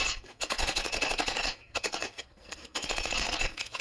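A hand hammer rapidly tapping a thin steel sheet-metal patch against the edge of a vise, folding over its edge to form a flange. The taps come quickly in three runs, broken by short pauses a little under two seconds in and just before three seconds.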